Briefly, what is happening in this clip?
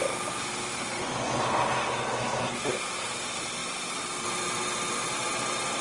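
A Sherline mill's motor and spindle running steadily as a number 3 drill bit bores into an aluminium block.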